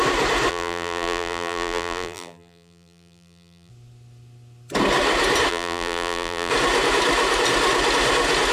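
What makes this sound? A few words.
tractor starter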